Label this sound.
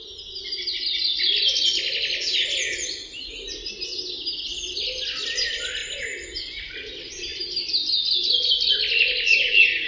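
bird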